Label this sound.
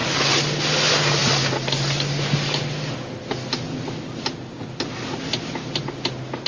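car button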